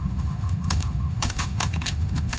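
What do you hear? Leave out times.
Twigs and small branches snapping and leaves tearing as they are broken off a sapling by hand: a run of sharp, irregular cracks over a low steady rumble.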